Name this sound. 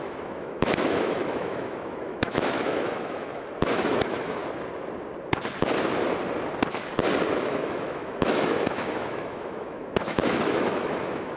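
firework battery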